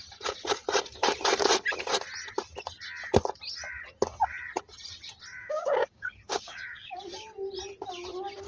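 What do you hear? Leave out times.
Francolin hen and chicks calling.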